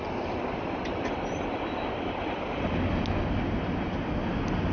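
Freight train cars rolling away along the track: a steady low rumble of wheels on rail with a few sharp clicks, one louder about three seconds in.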